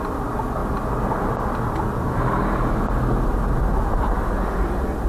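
Steady low rumble heard from inside a stopped car, with a few faint, scattered clicks.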